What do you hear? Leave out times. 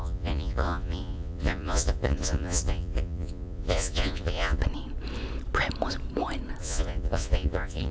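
A woman whispering as she reads aloud from a book, close to the microphone, with small crisp mouth clicks between words.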